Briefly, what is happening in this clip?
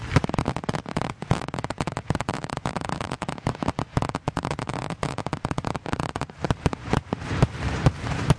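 Finale of an aerial fireworks display.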